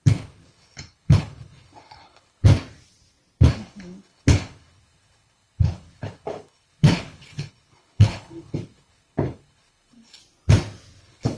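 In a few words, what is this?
rolling pin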